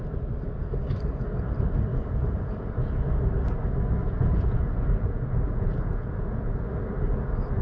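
Steady road and engine noise of a moving car heard from inside the cabin, with a few faint clicks.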